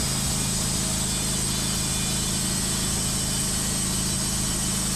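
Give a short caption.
Wood-Mizer LT15 portable band sawmill running steadily, its motor and band blade sawing through a hard-maple log.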